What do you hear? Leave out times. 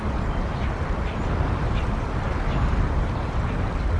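Steady wind noise rumbling on an outdoor microphone, with faint scattered high ticks.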